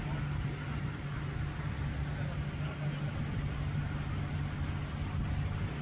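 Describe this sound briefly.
A motor vehicle's engine idling steadily, a constant low hum.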